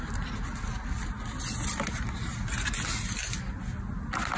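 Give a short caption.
Paper and cardboard rustling and crinkling as the inserts of a dog gift box are handled.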